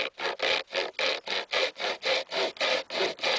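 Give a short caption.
SaberCut pocket chainsaw, a bidirectional saw chain with nylon webbing straps, pulled by hand back and forth through a dead log.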